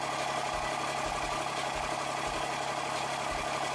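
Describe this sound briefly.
Cummins turbodiesel in a third-generation Dodge Ram, newly fitted with compound turbochargers and fresh Amsoil oil, idling steadily just after its first startup. The idle is even and really quiet.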